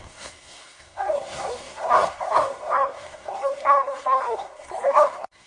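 Hunting hounds barking and baying at a bear treed above them, several calls overlapping. After a short lull the barking picks up again and then cuts off suddenly about five and a half seconds in.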